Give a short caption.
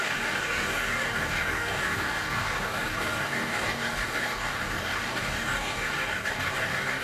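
Engine of a rail-mounted laterite stone cutting machine running steadily, with the grinding of its saw through the red laterite rock.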